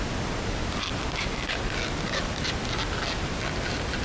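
Orange plastic extrusion cover being pressed and slid into the slot of a 3D printer's aluminium frame extrusion: a run of light scraping clicks starting about a second in.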